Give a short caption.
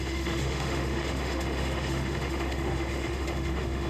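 Komatsu PC70 compact excavator's diesel engine running steadily with a low rumble and steady hum, while the machine works its boom and tracks.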